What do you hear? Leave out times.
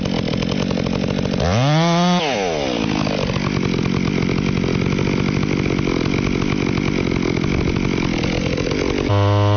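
Stihl chainsaw running continuously while making the felling cuts at the base of a tree trunk. It is revved up and back down several times, with steadier running between the revs.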